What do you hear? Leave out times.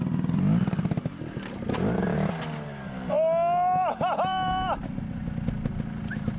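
Trials motorcycle engine running and blipped over rocky woodland ground, its note rising and falling.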